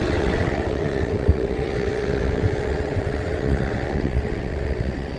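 Diesel generator set of a Taiwan Railways PBK power-baggage car (PBK10502) running steadily: an even engine drone with a held hum over a low rumble.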